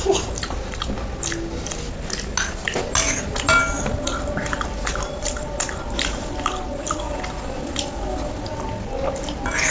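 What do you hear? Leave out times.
Metal spoon clinking and scraping against a glass bowl as it scoops up kheer (rice pudding), with occasional sharp clinks, and soft chewing and mouth sounds of eating the pudding between them.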